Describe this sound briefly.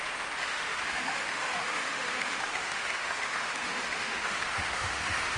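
Large concert-hall audience applauding steadily, a sustained ovation after an orchestral performance.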